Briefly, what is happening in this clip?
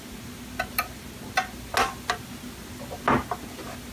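Light plastic clicks and taps from a scratch-built model's hood being worked on its small hinges and latch.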